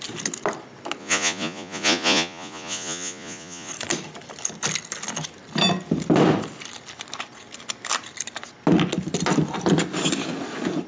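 Keys jangling and a series of metal clicks and clunks as two bicycle U-locks are unlocked with their keys and the hardened-steel shackles are pulled out of the crossbars.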